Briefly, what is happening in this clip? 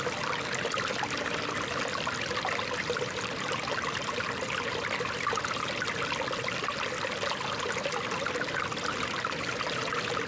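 Shallow rocky stream flowing over stones: a steady rush of water with constant small trickles and gurgles.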